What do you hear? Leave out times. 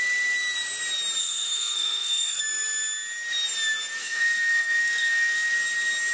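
High-speed electric power tool running with a steady high-pitched whine and hiss.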